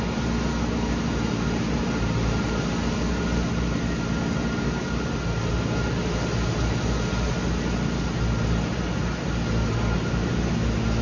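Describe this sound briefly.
Tractor-drawn Teagle bale processor shredding a straw bale and blowing the straw out of its side chute: the engine and the machine's rotor and fan run steadily, with a thin steady whine above the low engine noise.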